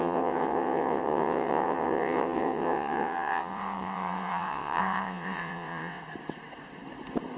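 Single-seat formula race car engine running hard as the car drives around the coned course. About halfway in a steady engine note appears and then steps down in pitch, and the sound fades toward the end.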